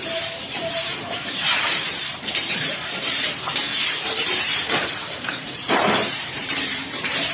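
Stick broom of coconut midribs (walis tingting) sweeping dirt and debris toward a dustpan, in short, irregular strokes.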